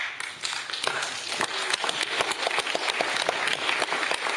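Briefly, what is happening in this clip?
Audience applause: many people clapping at once.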